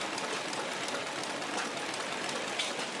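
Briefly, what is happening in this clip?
Antique International Harvester stationary gas engine running, a steady mechanical clatter with a few sharp clicks scattered through.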